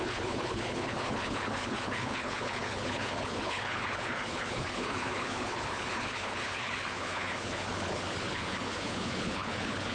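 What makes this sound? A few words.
pet dryer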